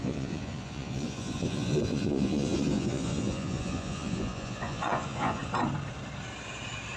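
Matador Shantui ME210 crawler excavator running under hydraulic load as it swings its boom and digs, a steady low rumble. Three sharp metallic clanks come about five seconds in.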